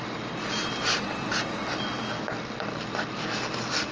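Small clicks and taps of recovered .22LR bullets and brass cartridges being handled by fingers on a plastic cutting mat, with two sharp clicks about halfway through and a few softer ticks around them.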